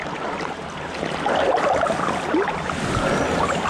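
River water running, with light splashing that picks up about one and a half seconds in.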